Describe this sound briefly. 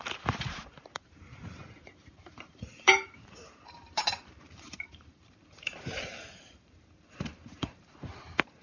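Small toy metal pots, lids and utensils clattering and scraping.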